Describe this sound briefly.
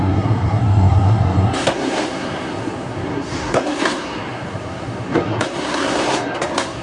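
A steady low industrial hum.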